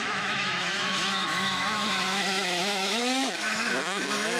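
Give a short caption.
Several motocross motorcycle engines running hard, their pitch rising and falling constantly as the throttles are worked.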